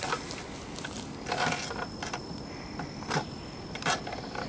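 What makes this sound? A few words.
bolt hardware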